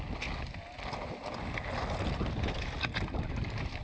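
Mountain bike riding fast down a loose slate and gravel trail: tyres crunching over stones and the bike rattling, with sharp clicks of stones and parts, a cluster of them about three seconds in. Wind rumbles on the microphone throughout.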